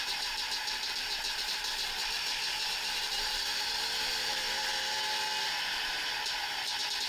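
Vehicle engine running while driving, heard from on board, with a fast regular ticking. In the middle the engine note rises slowly for about three seconds and then drops away about five and a half seconds in.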